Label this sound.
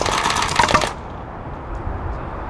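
airsoft gun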